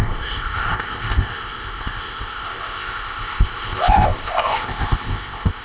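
Whitewater rushing and splashing around an inflatable raft running a rapid, with wind buffeting the microphone. A person yells once about three and a half seconds in, and a few short knocks come near the end.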